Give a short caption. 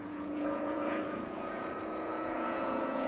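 Hawker Fury ISS's Bristol Centaurus 18-cylinder sleeve-valve radial engine and propeller running in a flying display pass.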